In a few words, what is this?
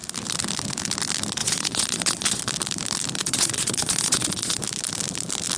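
campfire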